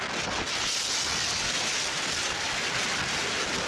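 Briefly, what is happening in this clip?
Strong wind buffeting the microphone in a continuous rush of noise, with waves breaking on the shore beneath it.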